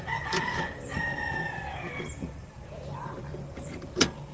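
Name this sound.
rooster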